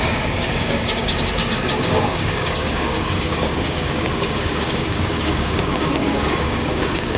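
Safari tour truck running as it drives along, heard from aboard the open-sided vehicle: a steady engine hum under an even wash of road noise.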